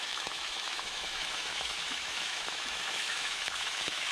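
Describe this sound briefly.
Food frying in hot fat in a plough-disc pan (disco) over a ground fire.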